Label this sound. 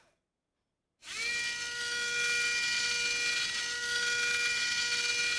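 electric motor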